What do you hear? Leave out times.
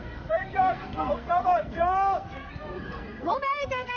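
Voices shouting from the touchline of a youth soccer match: a quick run of short, high-pitched calls.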